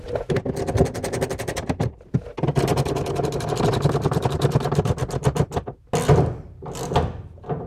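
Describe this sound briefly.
Ratchet wrench clicking rapidly as it runs down the 10 mm bolts that hold a truck door's window track.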